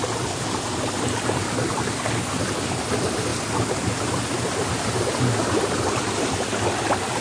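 Mountain spring water rushing steadily through a stone channel.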